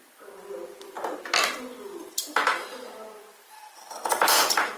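A few sharp clattering clinks of hard objects, like dishes or metal knocking together, the loudest group near the end.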